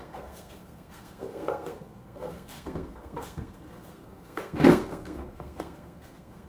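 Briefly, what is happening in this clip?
Irregular handling knocks and rubber rubbing as a scooter tire and inner tube are worked together by hand.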